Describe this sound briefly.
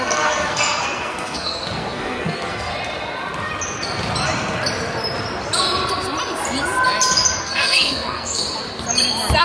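Basketball being dribbled on a hardwood gym floor, the bounces echoing in the large hall, over indistinct chatter of players and spectators.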